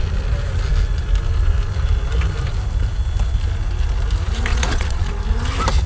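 Steady low rumble of wind on the microphone. About four and a half to five and a half seconds in come a few clicks and knocks as a Traxxas TRX-4 Defender RC crawler tips over on the rock.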